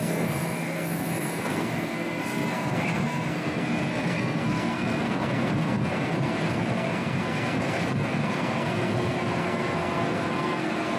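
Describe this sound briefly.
Inside a JR Kyushu 103-series electric train's motor car under way: steady running noise with the whine of the traction motors and gears, several tones gliding slowly in pitch. Repeated clacks of the wheels over rail joints run through it.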